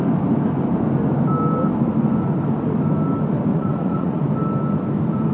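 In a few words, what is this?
reversing alarm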